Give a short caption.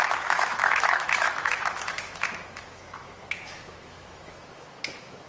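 Audience applauding.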